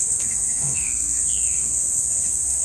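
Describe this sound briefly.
Steady high-pitched drone of an insect chorus, the loudest sound.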